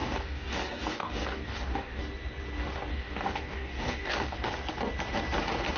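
Paper gift bag rustling and crinkling as a hand puppet rummages inside it, with scattered light handling clicks that grow busier near the end.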